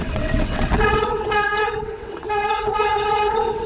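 Mountain bike disc brakes squealing under braking on a rough trail descent: a loud, steady, high squeal that starts about a second in, breaks off briefly around the middle and then returns, over the rattle of the bike on the dirt.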